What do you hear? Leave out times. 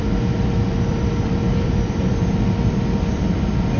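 Cabin noise of a Boeing 737-500 heard beside its CFM56-3 turbofan during the descent to land.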